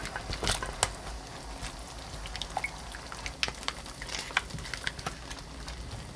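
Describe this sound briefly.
Cooking sounds at a ceramic pot of soft tofu stew: ingredients dropped into the broth and a wooden spoon stirring and knocking against the pot.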